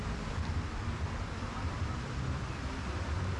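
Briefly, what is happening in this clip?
Steady outdoor street noise: an unbroken low rumble with hiss and no distinct single event.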